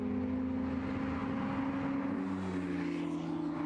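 Porsche 911 GT3 RS's flat-six engine held at steady revs as the car approaches, its pitch creeping slowly upward as it draws closer.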